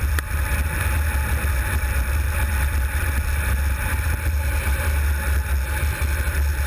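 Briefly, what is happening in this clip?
Wind rumbling on a GoPro HD2's microphone as it rides along on a road bike: a loud, steady low rumble, with a few brief dips.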